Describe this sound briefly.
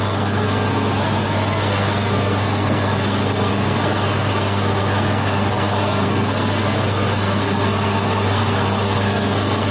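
Steady low mechanical hum of workshop machinery running.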